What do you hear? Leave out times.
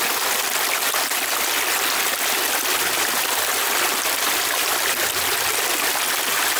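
Shallow rocky stream flowing over stones and small cascades, a steady, unbroken sound of running water.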